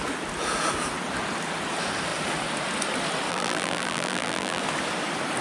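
Steady rushing of flowing water, an even hiss that does not break.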